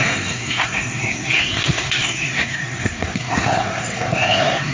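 Forest birds calling with short rising chirps, with scattered sharp clicks and rustles from movement through dry undergrowth. A steady whistled note is held for about a second past the middle.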